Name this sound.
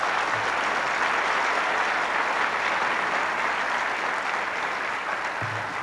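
applause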